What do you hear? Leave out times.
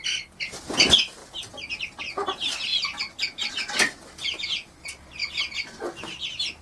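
Four-week-old cuckoo Marans chicks peeping in quick runs of short high-pitched notes, with a few low clucks from the mother hen.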